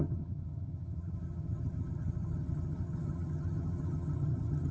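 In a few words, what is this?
truck exhaust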